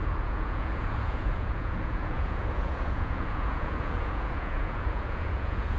essen, berne street, traffic tunnel
inside a traffic tunnel - the tube reflection of the passing traffic in the early afternoon
Projekt - Klangpromenade Essen - topographic field recordings and social ambiences
Essen, Germany